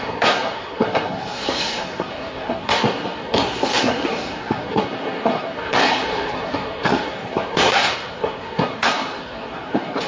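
New Year's Eve fireworks and firecrackers going off: irregular sharp bangs, some near and some distant, with the loudest about five and a half and seven and a half seconds in, over a steady background of scattered pops.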